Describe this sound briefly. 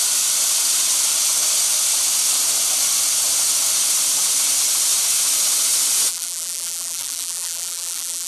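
Engine-driven 8 hp chopper machine running under load as material is fed through it, a steady high-pitched rushing noise of the blades and chopped material blowing out of the chute.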